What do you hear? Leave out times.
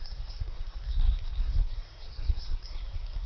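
Wind buffeting the camera microphone in uneven gusts as a low rumble, with faint, quick, high chirps of a distant bird.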